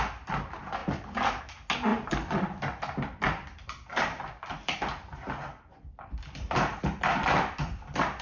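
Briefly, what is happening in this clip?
Hard plastic dog puzzle toys clattering, knocking and scraping on a hardwood floor as a husky puppy paws and shoves them, in spells of rapid clicking with short pauses between.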